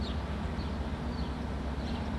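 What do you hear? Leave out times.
Costa Favolosa cruise ship passing close, giving a steady low drone from its machinery, with small birds chirping in short high notes throughout.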